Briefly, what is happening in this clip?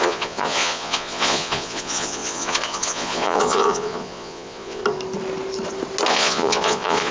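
Irregular clicks, knocks and rattles of blue PEX pipe and brass push-fit fittings being handled and pushed together.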